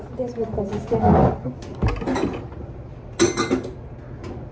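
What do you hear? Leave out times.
Indistinct voices in a small room.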